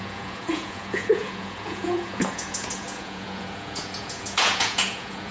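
A dog's leather shoes tapping and scuffing on a tiled floor as it walks, in two quick runs of sharp clicks, with a louder scuff near the end.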